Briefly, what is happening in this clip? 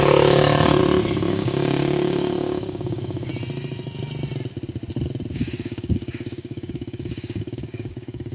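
Small trail motorcycle riding past.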